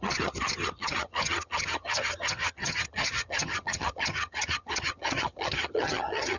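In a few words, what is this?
hand saw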